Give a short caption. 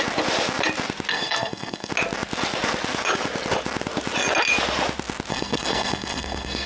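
Metal parts clinking and knocking as the steel steering stem and metal packers are handled on a shop press bed: a scatter of light clinks.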